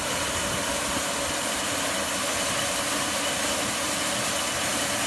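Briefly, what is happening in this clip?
Kartar Crop Cruiser combine harvester running while harvesting standing maize: the steady drone of its diesel engine and threshing machinery.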